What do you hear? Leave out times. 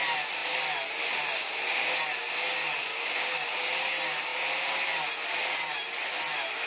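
Handheld angle grinder with an abrasive disc sanding and shaping hard red hardwood: a steady motor whine over a grinding hiss, its pitch wavering in a regular rhythm as the disc is pressed into the wood.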